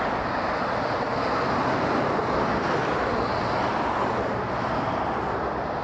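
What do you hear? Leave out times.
Busy motorway traffic: a continuous stream of lorries and cars passing, tyre noise and diesel engines swelling and easing as each nearby vehicle goes by, with a low engine hum from passing lorries at times.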